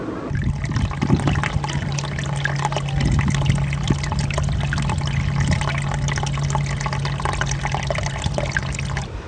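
Rock-pool seawater trickling and sloshing, full of fine crackling, over a steady low hum that starts about half a second in and stops just before the end.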